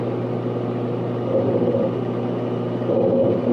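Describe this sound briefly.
Synology DS1821+ eight-bay NAS running, with a steady low hum from its fans and spinning drives.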